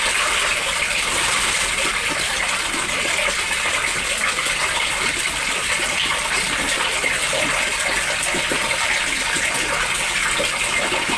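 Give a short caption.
Water running steadily from a tap, an even, unbroken rush with no pauses.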